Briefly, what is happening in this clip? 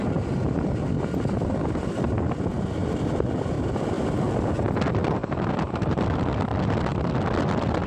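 Wind rushing over the microphone with the running engine and tyre noise of a Suzuki scooter riding along a road at about 45 km/h, loud and steady throughout.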